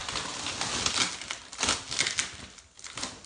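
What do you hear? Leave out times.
Packing tape being cut and ripped off a cardboard shipping box, with cardboard flaps and plastic wrapping crinkling.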